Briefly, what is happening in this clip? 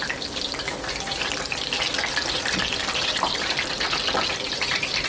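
Egg rolls deep-frying in hot oil.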